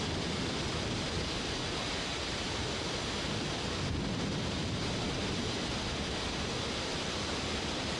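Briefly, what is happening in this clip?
Steady, even hiss of a rough sea with breaking waves.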